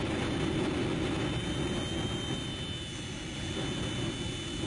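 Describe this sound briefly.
Jet car's turbine engine running at the rear of the car, blasting exhaust flame: a continuous rushing noise with a high turbine whine that slowly falls in pitch.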